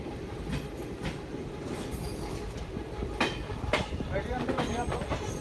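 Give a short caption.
Passenger train running through a station, heard from aboard: a steady low rumble of wheels on rails with irregular clacks as the wheels pass over rail joints and points.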